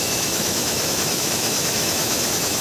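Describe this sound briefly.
Rig-mounted electric diamond core drill running while boring a 6-inch core through a reinforced-concrete beam: a steady high motor whine over a grinding noise.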